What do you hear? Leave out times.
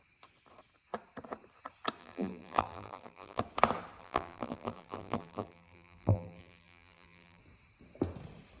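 Small metal clicks, taps and short scraping rattles from a steel wrist pin being slid in and out of a cleaned motorcycle piston over a steel workbench.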